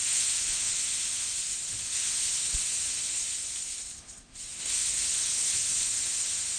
mp sand
Fine sand trickling to the ground
sand, table, pile